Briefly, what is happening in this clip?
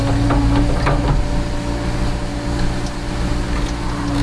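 Cat 307 excavator's diesel engine running under load, with a steady hydraulic whine over its low drone.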